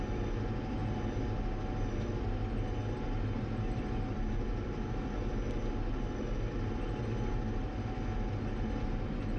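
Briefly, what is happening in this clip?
Case IH tractor's diesel engine running at a steady speed, heard from inside the closed cab while driving, an even drone with a thin high whine over it.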